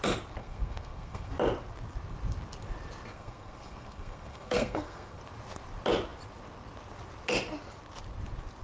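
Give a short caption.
Cold Steel Trail Hawk tomahawk chopping into a hard, seasoned elm log.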